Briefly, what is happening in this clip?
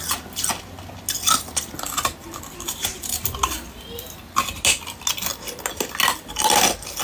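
Close-up crunching of thin shards of balloon-frozen ice being bitten and chewed: runs of sharp, crackling crunches with short pauses between mouthfuls.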